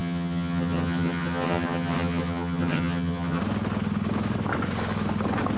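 BMW R1200GS Adventure's boxer-twin engine running under load at a steady low pace, the revs easing off a little about half a second in and then holding. Scattered clicks and knocks over the engine.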